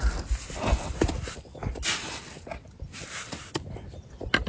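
Mason's trowel scraping and patting wet mortar onto a hollow clay brick: a run of gritty scrapes and small knocks.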